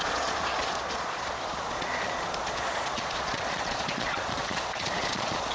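Hooves of a cantering skewbald cob on grass turf, soft irregular thuds over a steady background hiss, with a few more distinct hoof strikes in the second half as the horse comes in to a log jump.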